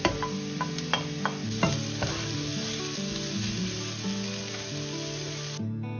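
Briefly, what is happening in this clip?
Diced onions sizzling in hot olive oil in a pan.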